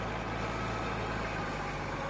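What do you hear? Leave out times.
An engine running steadily.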